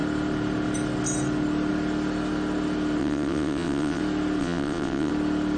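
Yamaha EF2000iS inverter generator's single-cylinder engine running steadily on propane through its Tri-Fuel demand regulator, holding an even pitch. A few light clicks about half a second in.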